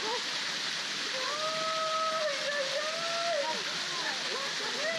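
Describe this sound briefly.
Water falling steadily from a pool fountain.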